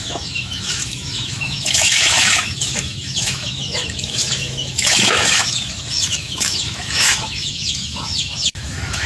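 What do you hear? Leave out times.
Water being scooped with a plastic dipper from a plastic basin of eel fry and poured out, heard as a series of separate splashing pours.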